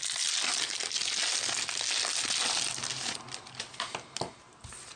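Trading-card booster pack wrapper crinkling loudly as it is opened and crumpled, for about three seconds, then quieter, with a few light taps as the cards are handled.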